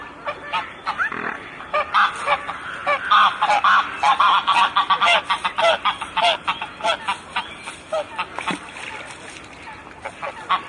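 Geese honking: a quick run of many short calls, loudest and thickest in the middle, thinning out near the end.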